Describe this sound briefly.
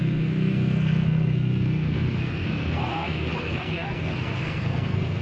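Steady street traffic with motorcycle and car engines running by, a continuous low rumble that swells and fades, with voices in the background.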